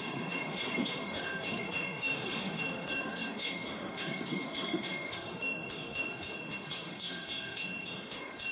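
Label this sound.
crossing bell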